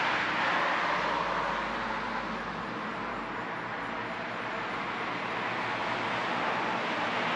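Cars passing by on a road, tyre and engine noise. It swells as the first cars go by, eases off in the middle, then rises again as another car comes past near the end.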